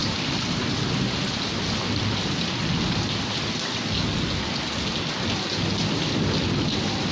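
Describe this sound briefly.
Heavy rain falling steadily, with many close drops ticking, as on glass window louvres.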